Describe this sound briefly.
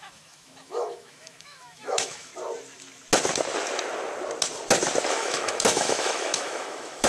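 Fireworks going off.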